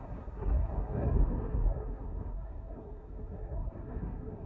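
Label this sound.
thunder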